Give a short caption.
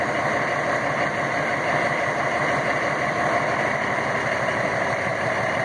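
Big P43 diesel-driven compressor running steadily at a constant speed, a continuous engine drone with steady higher tones from the compressor.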